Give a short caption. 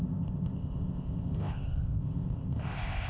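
Vehicle engine idling, a steady low rumble heard inside the cabin.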